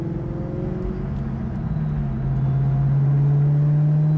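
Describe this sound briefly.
The 2003 Mustang SVT Cobra's supercharged 4.6-litre DOHC V8 under way, heard from inside the cabin.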